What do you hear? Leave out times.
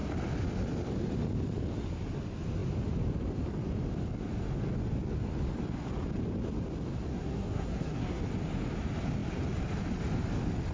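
Wind rumbling on the microphone over the steady wash of sea waves.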